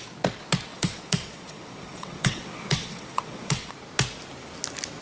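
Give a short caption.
Puma White Hunter fixed-blade knife chopping into a wooden stick held upright on a stump.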